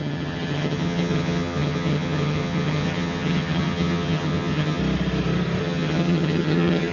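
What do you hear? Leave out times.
Fire-damaged MRF pit bike's single-cylinder four-stroke engine running, its pitch rising and falling.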